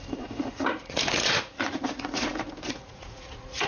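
Tarot cards being shuffled and handled, with a papery swish of the deck about a second in and sharp card taps a little before it and near the end.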